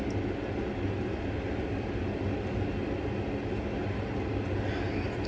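Steady low rumble of background noise, even throughout with no strokes or changes.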